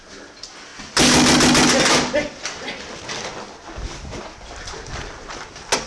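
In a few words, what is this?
paintball marker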